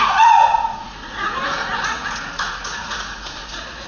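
Congregation laughing at a joke: a burst of laughter right at the start that trails off into scattered chuckles.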